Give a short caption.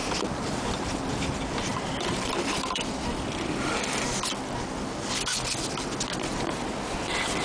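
Irregular light clicks and ticks with short rustles as fabric and the parts of an antique Singer 15K80 hand-crank sewing machine are handled.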